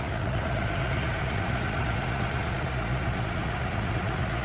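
Caterpillar 3406B inline-six diesel idling steadily, heard up close in the open engine bay.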